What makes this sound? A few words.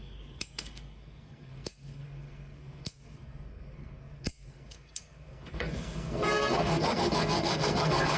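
metal filing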